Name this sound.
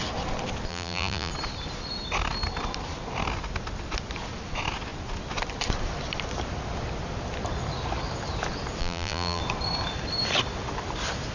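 knife scraping wood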